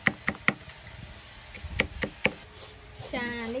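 Cleaver chopping garlic cloves on a wooden chopping board: sharp knocks, four quick ones in the first second and three more about two seconds in. A voice starts speaking near the end.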